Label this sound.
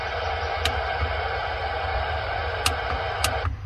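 CB radio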